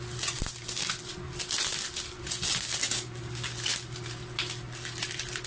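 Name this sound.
bubble wrap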